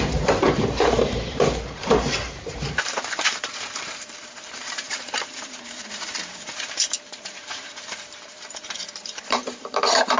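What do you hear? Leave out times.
A petrol lawnmower being moved about on a wooden workbench and wiped down with a rag.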